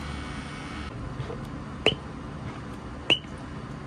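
A tattoo machine runs with a steady hum and stops about a second in. Then come two sharp squirts from a foam soap bottle onto the freshly coloured skin, about a second apart.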